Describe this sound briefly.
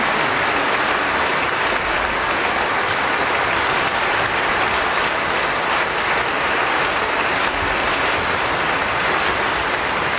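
Concert audience applauding steadily, with no break.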